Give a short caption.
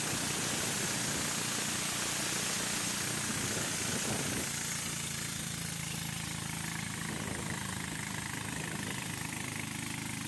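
Boat engine running steadily under way on the river, with a rush of water and wind over it.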